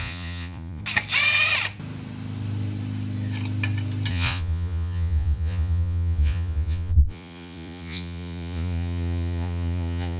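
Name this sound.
cordless driver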